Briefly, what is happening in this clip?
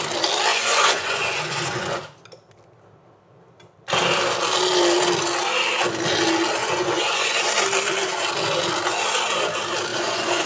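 Hand-held electric stick blender running in a glass bowl of cake batter, its motor hum rising and falling as it works through the mixture.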